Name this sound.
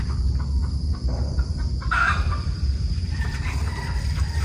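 chicken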